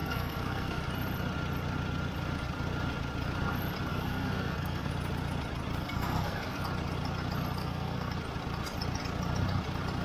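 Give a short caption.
Ford 600 tractor's four-cylinder gasoline engine idling steadily on a freshly fitted aftermarket carburetor.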